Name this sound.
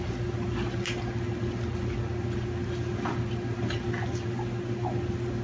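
scuba gear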